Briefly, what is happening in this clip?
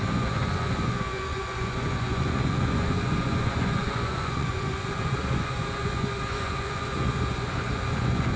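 Multirotor drone's electric motors and propellers whirring with a steady whine that wavers slightly in pitch, with gusty wind rumble on the onboard microphone.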